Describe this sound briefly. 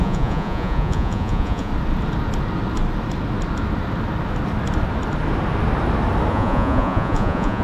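Steady low urban street ambience, like distant traffic rumble, with faint scattered high-pitched ticks throughout.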